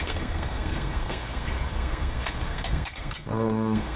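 Hands handling a plastic camcorder body: scattered clicks and taps, with a quick run of clicks about three seconds in. Just after, a short hummed voice sound is the loudest thing.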